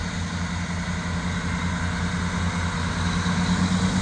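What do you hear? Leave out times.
Class 158 diesel multiple unit pulling away from a station under power.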